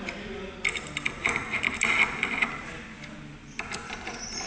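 Hand screwdriver tightening the screws of a door-lock back plate: scattered small clicks and ticks of the bit turning in the screw heads, with one sharper click about two seconds in. A steady high whine sets in near the end.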